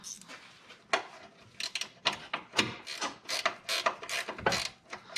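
Ratcheting gear wrench clicking as a bolt on a new front sway bar is tightened: quick clicks, about three a second, starting about a second in.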